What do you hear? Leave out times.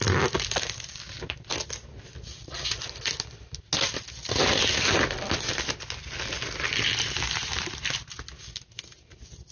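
Plastic shrink wrap on a vinyl LP sleeve being torn open and peeled off by hand, crinkling in a series of separate bursts with short pauses between.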